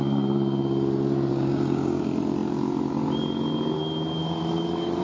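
Diesel engine of a coach bus running under load as it climbs a hill: a steady low drone, with a thin high whine over it for about a second near the start and again through the last two seconds.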